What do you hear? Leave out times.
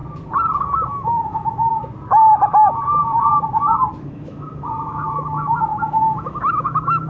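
Zebra dove (perkutut) cooing.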